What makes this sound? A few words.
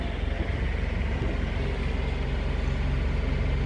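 truck engine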